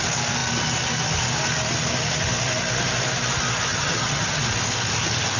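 Cordless Milwaukee M18 FUEL 2712-20 SDS Plus rotary hammer running steadily under load, its long bit boring deep into fully cured concrete.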